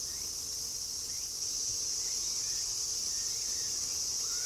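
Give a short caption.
Chorus of insects in woodland, a continuous high-pitched drone that holds steady and unbroken throughout.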